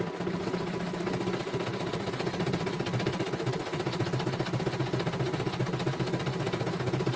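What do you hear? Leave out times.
CNY portable computerized embroidery machine stitching a design, the needle running in a fast, steady rattling rhythm as the embroidery hoop is driven under it.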